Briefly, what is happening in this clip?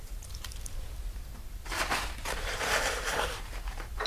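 A lime wedge squeezed by hand over a bowl of noodle soup, with faint small wet clicks and crackles.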